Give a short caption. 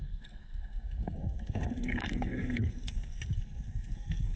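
Underwater sound picked up by a camera in its housing during a freedive: a low rumble of moving water with scattered crackling clicks and a faint hiss.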